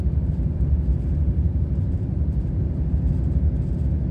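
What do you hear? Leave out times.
Cabin noise of a Volvo 8500 B12BLE bus at motorway speed: its straight-six diesel engine drones steadily under the rush of tyres on the road.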